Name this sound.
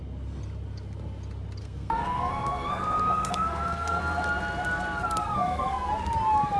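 siren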